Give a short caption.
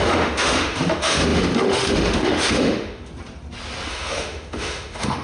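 Block plane shaving cedar strip planking in quick back-and-forth diagonal strokes, fairing down the high spots where the planks are not level.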